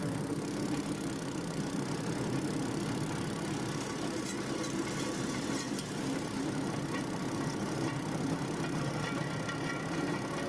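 Motorized rail cart running along the track: a steady engine noise mixed with the rumble of its wheels on the rails.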